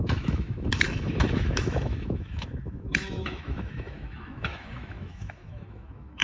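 Wind rumbling on the microphone, with a few light clicks and taps. Near the end comes one sharp, loud bang, typical of a shotgun shot.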